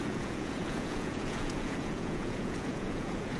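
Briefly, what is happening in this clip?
Rushing river water: a steady, deep wash of white water.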